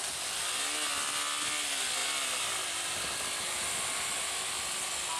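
Motorcycle engine running on the move over a steady rush of wind and road noise; the engine note swells and bends up and down about half a second in, then settles.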